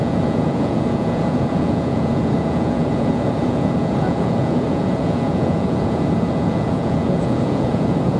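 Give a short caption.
Steady jet engine and airflow noise heard inside an airliner cabin during the climb after takeoff.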